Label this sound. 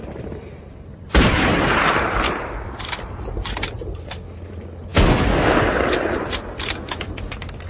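gunshot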